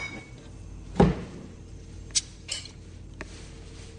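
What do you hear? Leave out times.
Kitchen cupboard and glass soda bottles being handled.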